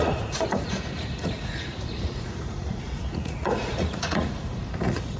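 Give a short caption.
A handful of light clicks and taps as a gas hood strut's end fitting is pushed onto its ball stud and handled against the steel mounting bracket, over a low steady hum.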